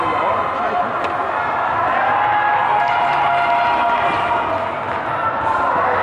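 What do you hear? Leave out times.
Many children's voices shouting and calling at once across an open football pitch during youth matches, with a few sharp knocks.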